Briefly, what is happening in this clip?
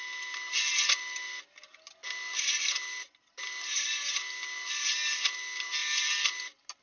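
Benchtop drill press running with a steady whine, its bit boring through plywood, heard in several short takes.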